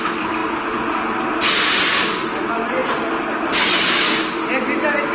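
Compressed-air jets of a bottle rinsing machine blowing in short hissing blasts, one about every two seconds and each about half a second long, over the steady hum of the bottling-line machinery.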